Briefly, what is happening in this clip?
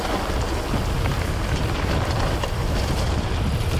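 Wind buffeting the microphone in a loud, steady rumble, with scattered clicks and knocks.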